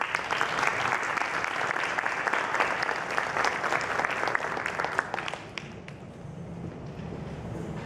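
Audience applauding, made up of many quick overlapping claps, dying away about five and a half seconds in.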